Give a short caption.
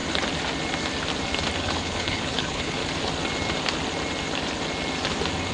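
Steady rain falling on a wet road and roadside trees, with a low engine rumble underneath from a vehicle idling.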